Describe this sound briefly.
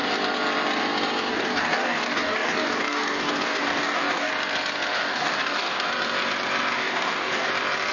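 Engine of a vintage three-cylinder Ski-Doo Blizzard snowmobile running steadily.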